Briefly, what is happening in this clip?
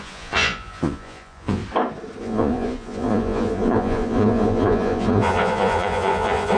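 Hand crank on a 1964 Bridgeport turret milling machine being wound, its gearing grinding and rasping in a steady rhythm.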